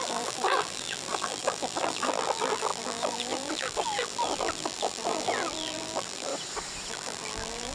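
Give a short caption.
A flock of domestic chickens, hens and roosters, clucking in short, scattered calls as they feed.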